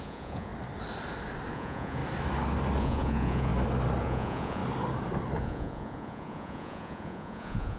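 A motor vehicle's engine passes by, its low hum swelling a couple of seconds in and fading again, over a steady high buzz of crickets. A dull thump comes near the end.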